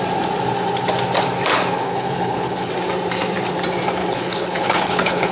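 Two eggs frying in oil in a pan: a steady sizzle over a low hum, with a few sharp clicks of metal on the pan, the loudest just under one and a half seconds in.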